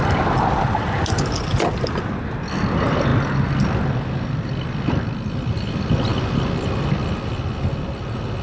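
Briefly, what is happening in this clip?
Wind rushing over the microphone of a camera on a moving bicycle, with tyre and road noise and some traffic noise.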